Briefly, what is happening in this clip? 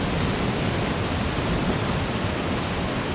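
Heavy rain falling steadily in a thunderstorm, with a continuous low rumble underneath.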